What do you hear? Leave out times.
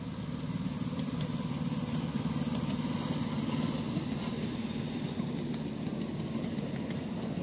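Engine of a miniature railway locomotive in Santa Fe diesel livery running steadily as it hauls a train of passenger cars past.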